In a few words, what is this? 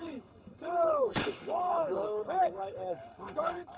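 rifle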